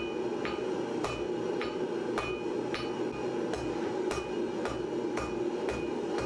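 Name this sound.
hammer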